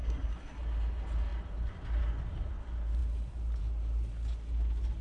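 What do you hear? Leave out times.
Wind buffeting the microphone on a moving Leitner detachable six-pack chairlift: a heavy, gusting low rumble.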